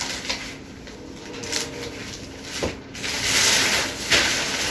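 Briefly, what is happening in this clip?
Thin plastic sheeting rustling and crinkling as it is handled.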